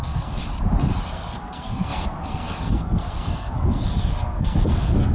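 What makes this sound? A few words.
spray can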